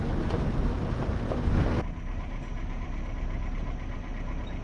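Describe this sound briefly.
Safari jeep driving on a dirt track: engine running with tyre and road rumble.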